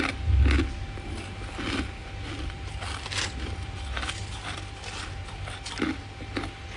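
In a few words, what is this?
freezer frost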